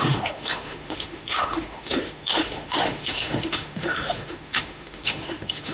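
Close-miked eating: chewing with irregular sharp crunches of crisp fried food such as papad.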